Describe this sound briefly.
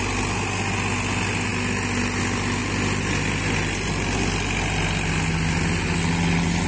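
Diesel tractor engine running steadily under load while its rear rotary tiller churns through flooded paddy-field mud.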